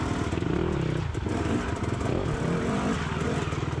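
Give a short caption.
Off-road trail motorcycle engine running under load.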